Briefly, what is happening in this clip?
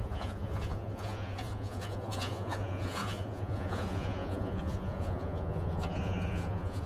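Tibetan mastiff puppy eating from a stainless-steel bowl: irregular small clicks and crunches of food and teeth against the metal, over a steady low rumble.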